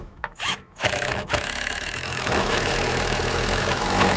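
A few short knocks, then from about a second in a cordless drill runs steadily for roughly three and a half seconds. It is driving a screw that fixes a roller-shade bracket into the wooden wall, and it stops near the end.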